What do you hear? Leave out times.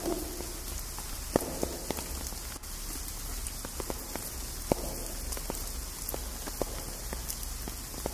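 Rain dripping through the rainforest canopy: scattered single drops striking leaves at irregular moments over a steady hiss of rain.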